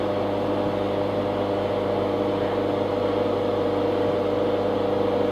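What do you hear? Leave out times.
Steady machine hum: a low drone with a few held tones above it, unchanging throughout.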